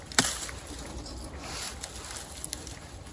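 A single sharp snap about half a second in, a royal fern (zenmai) fiddlehead stalk being broken off by hand at its base, followed by a few faint ticks against near silence.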